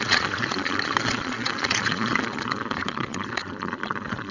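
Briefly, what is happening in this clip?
Dishwasher wash cycle heard from inside the tub.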